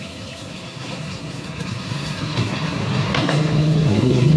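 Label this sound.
engine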